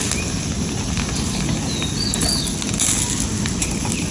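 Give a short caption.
Sea eel grilling on a mesh grill over a portable butane stove.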